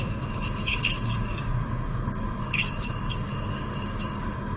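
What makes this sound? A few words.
glass flask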